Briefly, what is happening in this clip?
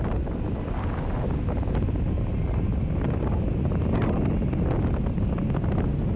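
Loud, steady wind buffeting the camera microphone while riding a bicycle fast downhill on a paved road.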